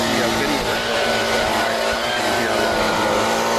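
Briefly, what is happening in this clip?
Handheld gas leaf blower's small two-stroke engine running steadily at speed, its pitch wavering slightly as air blows from the nozzle.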